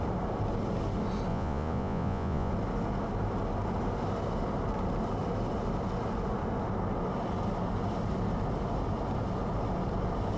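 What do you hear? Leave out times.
Steady road and engine noise inside a moving vehicle, with tyres rumbling on pavement.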